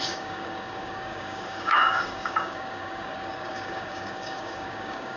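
Glass bowl clinking: one sharp clink with a short ring about two seconds in, then a smaller tap, over a faint steady hum.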